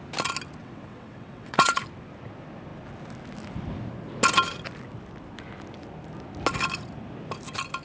Sound effects > Other
Splott - Rusty Metal Scuffs - Splott Beach Costal Path
fieldrecording, splott, wales